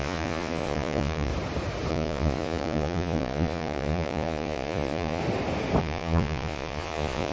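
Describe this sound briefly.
Ocean surf breaking and washing up a sandy beach, a steady rush.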